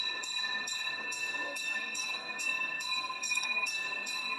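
A bell rung for Hindu aarti, struck over and over in an even rhythm of a little more than two strokes a second, its ringing tones carrying on between strokes.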